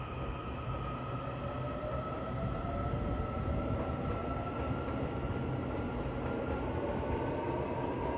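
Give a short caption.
Taiwan Railway EMU800 electric commuter train pulling along the platform, its traction motors whining in several tones that slowly climb in pitch as it gathers speed, over a steady rail rumble.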